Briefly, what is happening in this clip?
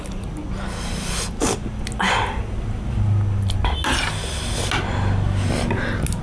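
Metal fork and spoon clinking against a dinner plate while cutting and picking up momos, with a handful of sharp clinks spread out over a low steady hum, and chewing in between.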